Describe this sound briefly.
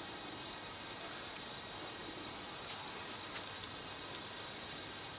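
Night-time insect chorus, a steady high-pitched trill of calling insects that never breaks.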